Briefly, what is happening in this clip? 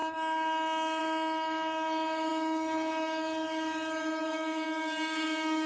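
Express train with an electric locomotive passing at about 100 km/h.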